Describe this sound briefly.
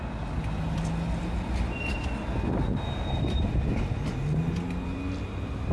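Road traffic at a tram junction: a steady low rumble of cars and engines, with a few short engine hums, as a C-class tram crosses.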